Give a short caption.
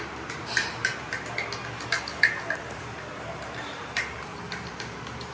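A spoon stirring milk in a glass cup.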